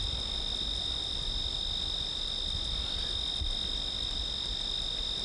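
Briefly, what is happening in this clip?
A steady, unbroken chorus of insects shrilling at two high pitches, like crickets on an evening field, with occasional low rumbles underneath.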